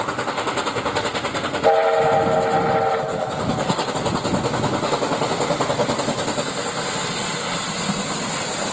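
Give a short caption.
USATC S160 2-8-0 steam locomotive No. 5820 approaching under steam, its rapid exhaust beats growing louder as it draws near.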